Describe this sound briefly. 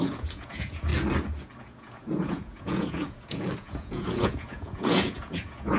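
Pembroke corgi puppy growling in play while mouthing and tugging a plush toy.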